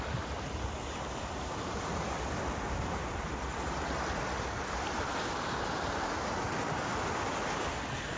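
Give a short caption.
Small surf breaking and washing up a sandy beach, rising and falling with each wave.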